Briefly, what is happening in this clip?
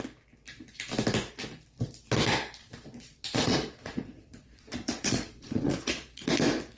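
Packing tape being picked at, peeled and torn off a cardboard shipping box, with irregular crackling and rustling of the cardboard flaps, growing busier as the box is opened.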